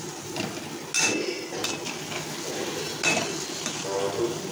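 A donut deep-frying in hot oil with a steady sizzle, while a metal slotted skimmer turns it, knocking sharply against the pan twice.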